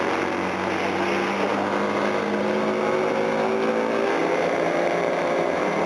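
Engines of several vintage racing cars running together as they drive through a bend. Their engine notes overlap and shift in pitch as the cars speed up and pass.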